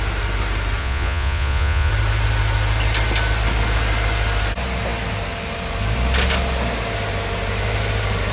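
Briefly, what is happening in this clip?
Hummer H3 4WD engine running at low revs as it crawls over deep ruts, its note swelling and easing with the throttle.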